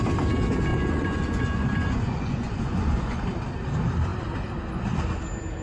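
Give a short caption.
Tail end of a BNSF double-stack intermodal freight train rolling past and away: a low rumble of container cars on the rails that fades steadily as the train recedes.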